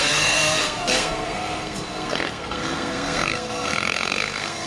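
Yamaha YZ250 two-stroke dirt bike engine being ridden hard, heard close up from the bike itself. The revs rise and fall in the first second or so, then run more steadily with small changes in pitch.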